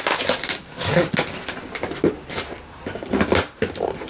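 Scissors cutting open the packing tape on a cardboard shipping box: irregular sharp snips and scrapes, with a few louder ones.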